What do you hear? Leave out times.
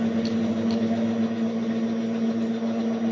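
Steady low hum with a few faint clicks and light taps as a glass bowl and plates of food are handled on the table.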